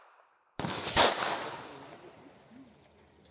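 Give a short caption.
Pistol shots on an outdoor range.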